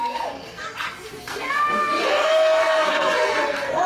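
Several children's voices talking and calling out over one another, quieter at first and growing louder about halfway through.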